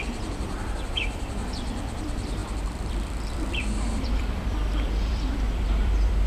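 Birds chirping in short high calls, roughly one a second, over a low rumble that grows steadily louder as a distant diesel freight locomotive approaches.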